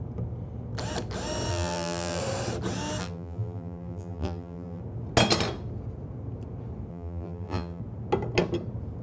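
Cordless drill/driver running for about two seconds as it drives a screw through a drawer slide into a wooden drawer box, its motor pitch wavering. Then a sharp knock about halfway through and a few lighter clicks near the end as the parts are handled.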